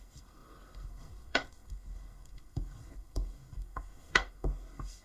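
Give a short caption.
White cardstock card base being folded in half and burnished along the crease with a bone folder: soft rubbing and sliding of paper, with scattered taps and clicks.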